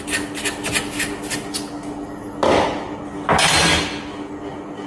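Light scratching ticks from work inside a stripped-down Canon LBP2900 laser printer, then two sharp clattering knocks about a second apart, the second ringing on a little longer, as hard tools and parts are handled on the workbench.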